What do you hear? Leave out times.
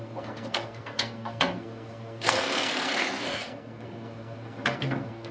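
Cordless impact wrench run in three short bursts on the crankshaft's flywheel nut to turn the engine over, with metallic clicks and clinks of tool handling between the bursts.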